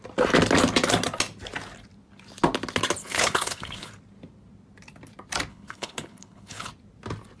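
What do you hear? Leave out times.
Thick slime being squished, with two loud wet squelching stretches early on.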